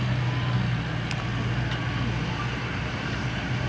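A motor vehicle's engine running steadily with a low, even drone, with a few faint short beeps over it.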